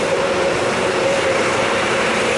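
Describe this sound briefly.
Jet airliner engines running loud and close.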